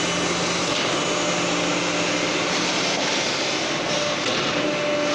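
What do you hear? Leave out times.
PMB 1200 hydraulic biomass briquetting press running.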